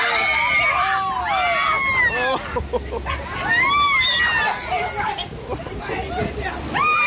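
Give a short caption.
Riders on a river rapids raft shrieking and laughing over churning, sloshing whitewater.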